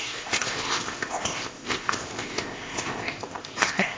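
Forks clicking and scraping in glass salad bowls, mixed with soft chewing and mouth sounds of eating salad; a sharper click comes just before the end.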